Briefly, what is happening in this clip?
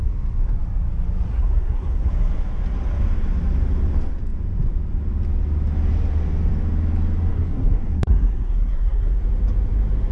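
Steady low engine and road rumble heard inside the cabin of a moving van, with a few brief sharp clicks.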